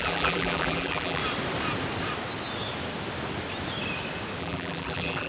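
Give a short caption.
Ocean surf washing steadily onto the beach, with wind on the microphone.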